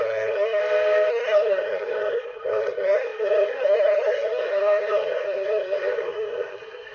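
Locomotive chime steam whistle blown in one long blast: several notes sounding together over a hiss of steam, wavering in pitch briefly about two seconds in, then fading away near the end.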